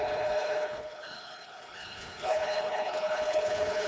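Model Amtrak locomotive's horn sounding a multi-note chord twice. The first blast starts at once and fades after about a second; the second, louder and longer, starts about two and a half seconds in.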